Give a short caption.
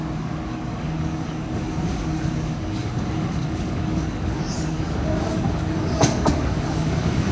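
Sydney Trains Waratah double-deck electric train running past close by.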